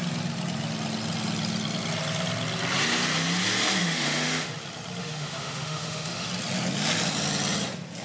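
Monster truck engine running loudly and revving in repeated bursts as the truck drives up onto a row of junked cars.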